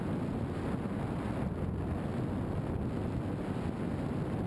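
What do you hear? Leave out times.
Steady rush of wind buffeting the microphone of a camera carried down a ski run at speed, mixed with the hiss and scrape of skis running over groomed snow.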